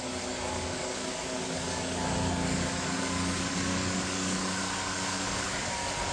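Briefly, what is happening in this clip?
Motorboat engine running steadily at speed, under a constant rush of wind and water along the hull.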